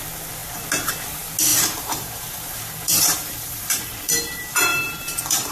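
Flat metal spatula scraping and clinking against a steel kadhai while stirring grated radish, about eight strokes with uneven gaps and one briefly ringing near the middle. A faint steady sizzle from the cooking radish runs underneath.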